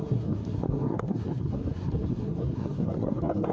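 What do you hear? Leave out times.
Wind buffeting the phone's microphone over the steady rush of a fast, turbulent river.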